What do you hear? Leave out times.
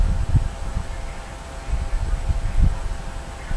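Handling noise from a dress being pulled on over a silicone doll: irregular low bumps and cloth rustling, over a faint steady hum.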